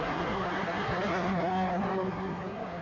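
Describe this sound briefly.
Jaguar F-Type's supercharged engine and exhaust accelerating hard, its pitch climbing through the revs and dropping at each gear change.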